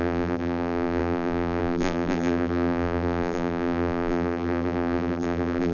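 Light clicks of a computer mouse and keys, about nine of them singly and in quick pairs starting about two seconds in, over a steady low background hum.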